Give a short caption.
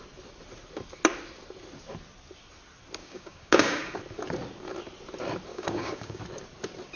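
Irregular plastic clicks, snaps and knocks as the glass element of an Audi Q7 exterior mirror is worked loose from its housing by hand and the plastic mirror parts are handled on a tool cart.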